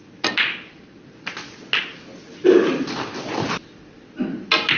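Snooker balls clicking: the cue tip striking the cue ball and the balls knocking together, several separate sharp clicks spread across a few seconds.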